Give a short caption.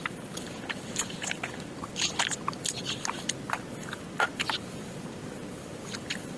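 Irregular crinkling and sharp clicks from a crumpled white object being handled close to the microphone, in scattered clusters with short quiet gaps.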